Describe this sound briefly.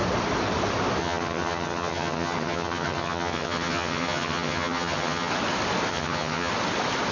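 Steady rush of a rocky stream flowing over stones and small rapids.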